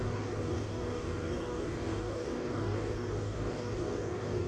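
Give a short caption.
Steady running noise inside a moving commuter train carriage.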